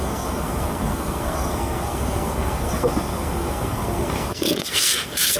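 Steady low outdoor background noise on a river bank while bait is threaded onto a hook. Near the end come a few short clicks and rustles of handling.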